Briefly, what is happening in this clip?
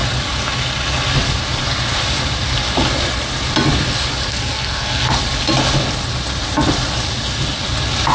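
Shredded dried filefish being stir-fried in a sticky soy-and-syrup sauce in a nonstick pan over lowered heat: a steady sizzle, with irregular clicks and taps of wooden spatulas against the pan as the strips are tossed.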